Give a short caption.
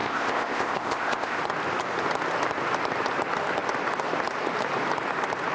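Audience applauding, a dense, steady clapping that starts abruptly.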